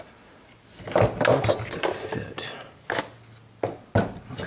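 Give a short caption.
A man muttering under his breath, with clicks and knocks from a plastic top handle being forced onto a Stihl 180C chainsaw's housing.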